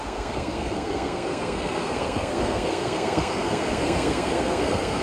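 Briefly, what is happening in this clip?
Surf breaking on the shore: a steady wash of waves with no pauses.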